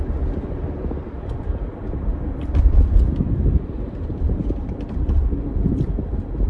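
Car cabin noise while driving: a steady low road and engine rumble that swells briefly about two and a half seconds in.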